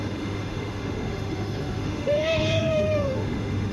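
A domestic cat meowing: the tail end of one meow right at the start, then one long meow a little past two seconds in that rises and then falls in pitch, over a low steady hum.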